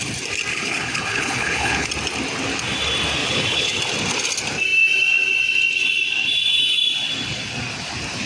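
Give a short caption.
Street traffic noise on a wet city road.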